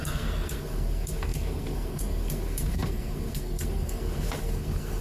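Scattered, irregular light clicks from computer input devices over a faint steady low hum.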